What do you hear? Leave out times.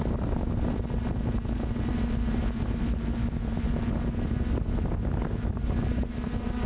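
Multirotor drone's electric motors and propellers humming steadily in a hover, picked up by the drone's onboard camera, under heavy wind rumble on the microphone.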